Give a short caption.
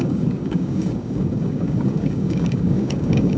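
Car driving, heard from inside the cabin.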